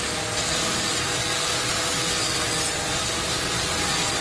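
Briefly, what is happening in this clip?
Electric angle grinder with an abrasive disc grinding a steel knife blade made from a file: the motor runs steadily, with the hiss of the disc on the steel.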